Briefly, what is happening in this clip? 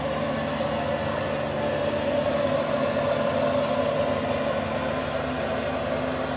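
Steady cabin drone inside a Boeing 747-400, a constant hum of aircraft machinery and air systems with several unchanging tones.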